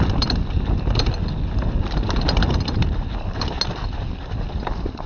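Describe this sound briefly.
Mountain bike ridden over dirt singletrack: tyres crunching over soil, leaves and roots, with the bike rattling and sharp knocks over bumps.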